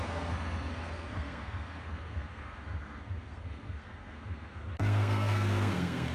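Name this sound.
vehicle engine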